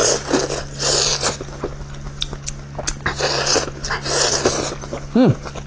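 Close-miked chewing and slurping of soft lobster meat: wet mouth noises and small smacking clicks. About five seconds in comes a short, falling vocal "mm", the loudest moment, over a faint steady low hum.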